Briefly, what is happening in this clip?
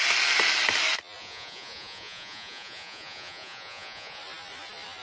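Electric angle grinder with a wood-cutting blade biting into a mango tree trunk.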